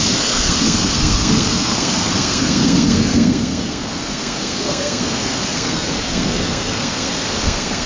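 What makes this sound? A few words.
thunderstorm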